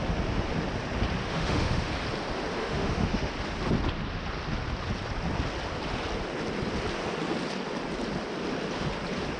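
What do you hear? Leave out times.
Rushing river water with wind buffeting the microphone.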